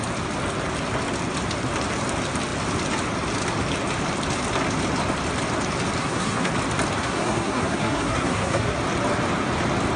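Steady, even hiss with faint scattered ticks through it.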